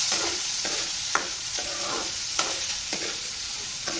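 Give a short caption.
Chopped onion, green chillies and garlic sizzling in hot mustard oil in a kadhai, frying toward golden, with a spatula scraping and knocking against the pan as it stirs.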